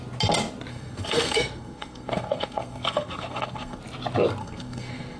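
Minced mushrooms being tipped and scraped by hand out of a plastic food processor bowl into a frying pan: scattered light clicks and taps, with one sharp knock about half a second in, over a steady low hum.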